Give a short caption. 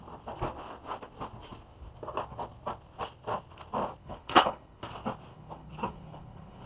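Irregular scraping, rustling and clicking from gloved hands handling and routing a thin white cable along a wall corner.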